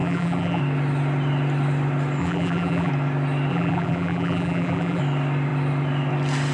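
A steady low hum runs on unchanged, with a faint high chirp repeating about every three quarters of a second. A brief hiss comes near the end.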